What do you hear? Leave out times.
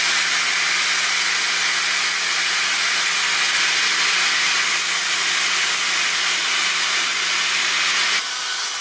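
Small handheld rotary tool running and grinding against the sword's hilt, a steady hiss-like whir.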